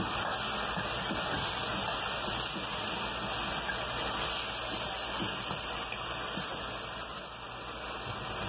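Steady sizzling hiss of cow's foot pieces cooking in an aluminium pressure-cooker pot as a wooden spoon stirs them. A few light knocks of the spoon against the meat and pot come through.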